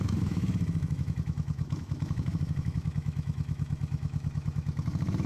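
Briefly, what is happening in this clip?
1970 Honda CB350's air-cooled parallel-twin engine starting cold on a little choke: it catches at once and runs at a steady, even idle.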